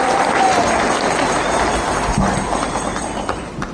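A crowd applauding, scattered clapping that slowly dies away.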